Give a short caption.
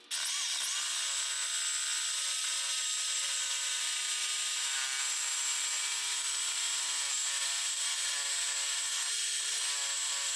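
Reciprocating saw cutting through PVC pipe.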